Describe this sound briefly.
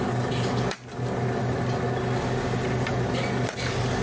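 A steady machine hum.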